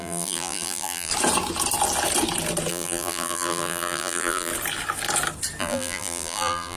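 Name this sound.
pouring coffee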